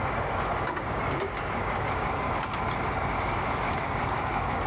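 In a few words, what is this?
boat engine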